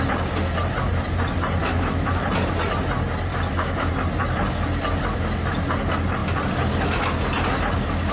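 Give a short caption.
Heavy diesel-engine running sound of radio-controlled construction models, steady with a fast, even knocking beat.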